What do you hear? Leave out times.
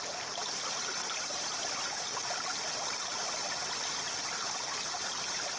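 Shallow water running and trickling over sand, a steady bubbling rush.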